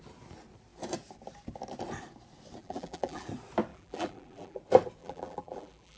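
Irregular small clicks, taps and rustling from handling battery wires and cables, with a sharper click about four and a half seconds in.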